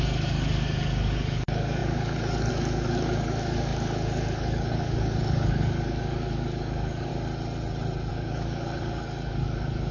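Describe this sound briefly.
Small walk-behind two-stage snowblower engine running steadily under load as its auger throws heavy wet snow, growing fainter as the machine moves away.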